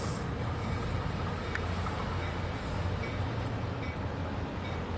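Tri-Rail commuter train rolling slowly past along the platform, a steady low rumble of engine and wheels.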